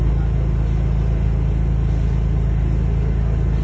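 Ultra-compact soundproof petrol generator set running steadily, its engine note even and unchanging.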